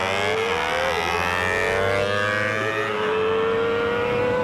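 Kawasaki ZX-25R inline-four, bored up to 300 cc, revving high under hard acceleration. The engine note climbs, drops at an upshift about a second in and again near three seconds, then holds high and nearly steady over wind noise.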